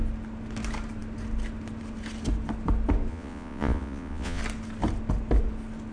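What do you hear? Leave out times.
A deck of tarot cards being shuffled by hand: irregular soft slaps and clicks as the cards are cut and pushed together, over a steady low hum.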